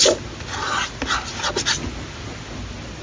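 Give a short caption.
Gloved hands picking up and turning over a Drobo Mini storage enclosure.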